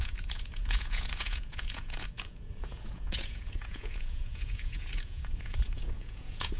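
Plastic packaging bags crinkling and rustling as they are opened and handled, with many irregular small clicks and taps.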